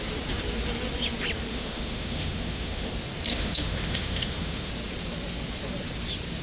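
Desert outdoor ambience: a few brief, high bird chirps, the sharpest and loudest just past the middle, over a steady low background noise and a faint, constant high thin tone.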